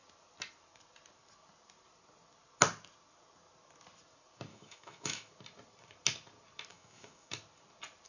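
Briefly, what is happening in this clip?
Plastic K'nex rods and connectors clicking and snapping together as they are fitted by hand: a dozen or so separate sharp clicks with pauses between them.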